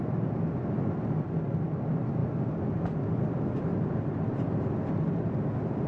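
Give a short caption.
Steady in-cabin drone of a Boeing 777-200ER in cruise: GE90 engine noise and airflow rush heard from inside the passenger cabin.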